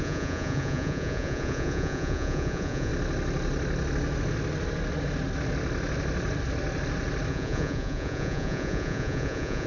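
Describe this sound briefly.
Steyr 964 Turbo tractor's diesel engine running with a steady, loud drone, heard from inside the cab while it pulls a rotary rake across a hayfield.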